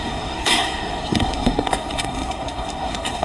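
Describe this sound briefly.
A disc golf putt that misses high.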